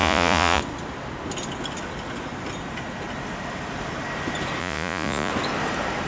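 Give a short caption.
Tram running on street track, a loud rolling rumble.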